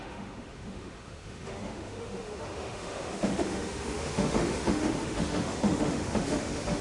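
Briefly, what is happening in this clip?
Meitetsu 1230 series electric train running into the station, its wheels clattering in quick succession over points and rail joints.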